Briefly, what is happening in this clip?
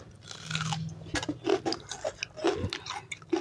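Raw red onion being bitten into and chewed: faint, irregular crisp crunches mixed with wet chewing of curd rice.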